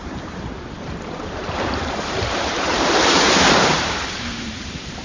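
Ocean waves on a shore: a wave swells about a second in, is loudest a little past the middle as it breaks, and washes away, over a low steady rumble of surf.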